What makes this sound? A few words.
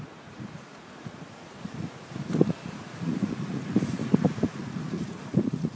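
tree climbing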